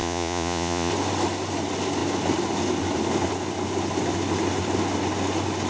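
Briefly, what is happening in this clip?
Kubota crawler combine harvester running steadily while harvesting corn: a constant low engine hum with broad mechanical noise from the working machinery over it.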